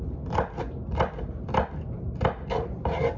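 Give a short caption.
Kitchen knife chopping celery on a wooden cutting board.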